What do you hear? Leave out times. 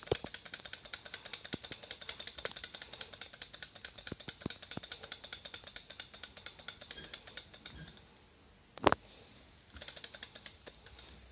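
Small twin-cylinder Stirling engine on a model tank running, a fast, even mechanical ticking from its crank and linkages.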